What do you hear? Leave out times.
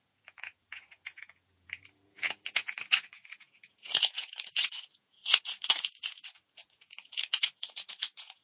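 Scissors snipping through a thin plastic bottle to cut it into petal strips: runs of short, crisp cuts with crackling of the plastic, coming in quick clusters separated by brief pauses.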